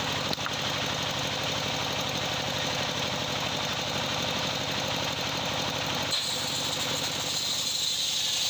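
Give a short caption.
A large bench-mounted circular saw ripping a teak log lengthwise: a steady loud machine drone with the rasp of the blade cutting through the wood.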